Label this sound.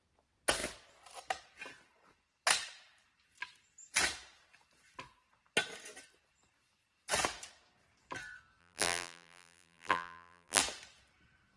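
digging tool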